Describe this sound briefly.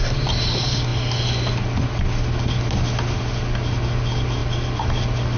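Screwdriver working a small screw in the flight recorder's metal cover.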